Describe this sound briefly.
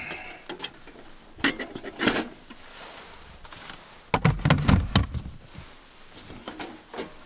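Camping gear being handled in a plastic storage box: irregular knocks, clunks and rustling as items are lifted out and a cassette stove in its hard carry case is set down on the box lid.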